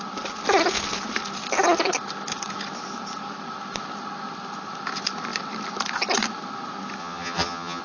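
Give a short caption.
Small plastic clicks, taps and rubbing from hands handling the shell and antenna bracket of a DJI Phantom 3 SE remote controller, irregular throughout.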